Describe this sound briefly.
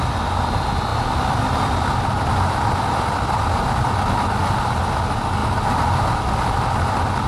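Honda sport motorcycle riding along a road at steady speed.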